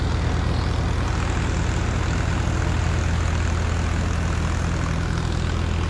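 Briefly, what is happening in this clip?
Automatic clay brick making machine at work: its engine running with a steady, heavy low hum that holds an even pitch.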